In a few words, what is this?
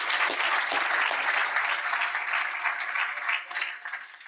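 applause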